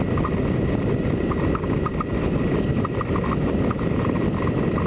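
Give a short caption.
Motorcycle being ridden at a steady pace, its engine and road noise loud and unchanging.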